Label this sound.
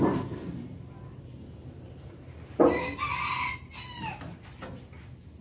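rooster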